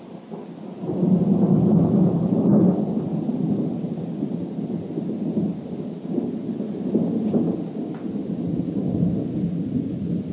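Thunder: a low rumble breaks in suddenly about a second in, with a loud crack a moment later, then rolls on unevenly and slowly fades.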